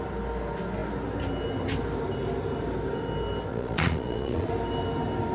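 Steady running noise of a Metro-North M7 electric railcar heard inside its restroom, with one sharp clack about four seconds in as the plastic toilet seat is lowered onto the stainless steel bowl.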